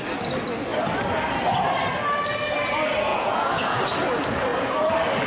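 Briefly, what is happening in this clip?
Basketball dribbled on a hardwood gym floor during live play, with players and spectators calling out throughout.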